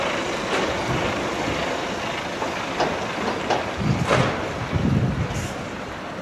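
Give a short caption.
Construction-site noise.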